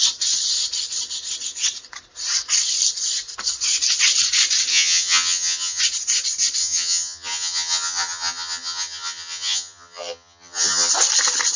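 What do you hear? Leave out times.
320-grit sandpaper rubbing over a wheel's clear coat in quick back-and-forth strokes, with a few brief pauses. It is scuffing the gloss down to a dull etch for new paint to bite into.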